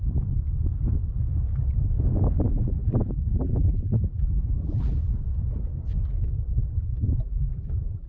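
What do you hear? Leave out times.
Wind buffeting the microphone, a steady low rumble that gusts up and down.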